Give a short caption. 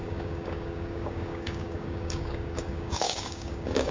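Close-miked eating: chewing and wet mouth sounds with scattered clicks and smacks as rice, sea bass and vegetables are eaten by hand, over a steady low hum.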